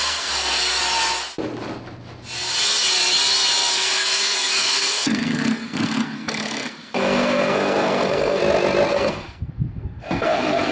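Power saws cutting plywood in several short, abruptly cut bursts: first a circular saw run along a guide rail, then, in the second half, a cordless reciprocating saw cutting into the edge of the plywood platform.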